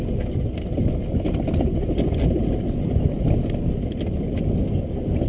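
Golf cart driving across a grass field: a steady low rumble from the cart and its tyres.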